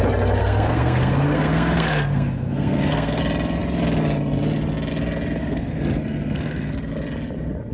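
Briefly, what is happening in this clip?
Jeep Wrangler's swapped-in 6.2-litre GM Gen V LT V8 running loud as the vehicle drives off on gravel.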